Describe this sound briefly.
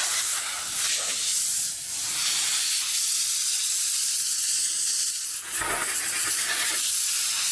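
Hissing spray from car-washing equipment, cut into several short clips with sudden changes in level.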